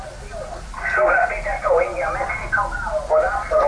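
A voice from an HF radio receiver's speaker: faint hiss for about a second, then a station's speech comes in, thin and telephone-like, as the magnetic loop antenna's tuning capacitor is turned towards resonance.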